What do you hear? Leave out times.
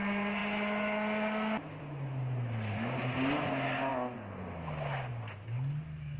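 Several hillclimb race cars accelerating hard one after another, their engines rising in pitch through the gears and dropping at each upshift.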